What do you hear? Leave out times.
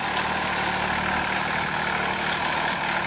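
Carraro 3800 HST compact tractor's diesel engine running steadily while it pulls a subsoiler through garden soil.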